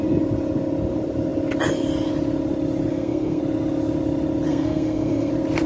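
A steady, even machine hum with a low rumble beneath it, broken by a brief sharp knock about one and a half seconds in and another near the end.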